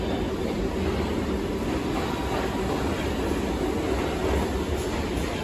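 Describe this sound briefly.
New York City subway train running along the express track through the station: a steady, loud rumble with wheel clatter.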